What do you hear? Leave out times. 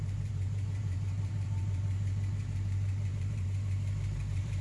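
Ford 289 small-block V8 in a 1965 Mustang, fitted with FiTech throttle-body fuel injection, idling steadily. A tick comes off the left cylinder bank, which the owner traced to a loose rocker arm.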